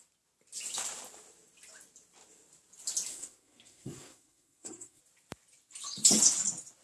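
Shallow bathtub water splashing as bobcats wade and paw at floating balls, in several short bursts, the loudest near the end, with a low knock about halfway through.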